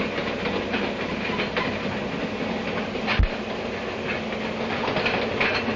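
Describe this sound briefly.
Steady running noise of a moving railway mail car, its wheels clicking over the rail joints.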